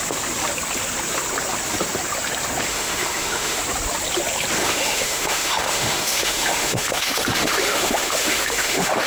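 Steady rush of water flowing over rocks in a stream, with a few short, sudden sounds about five and a half, six and a half and eight and a half seconds in.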